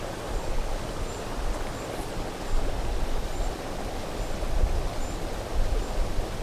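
Outdoor ambience: a steady hiss of moving air or water, with wind rumbling unevenly on the microphone. A faint high tick repeats a little more than once a second.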